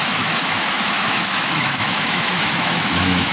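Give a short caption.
Steady rush of river water flowing over rocks.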